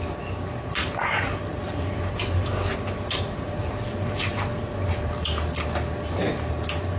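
Close-miked chewing of fried chicken with wet lip smacks and sharp mouth clicks scattered irregularly throughout, the loudest about half a second in.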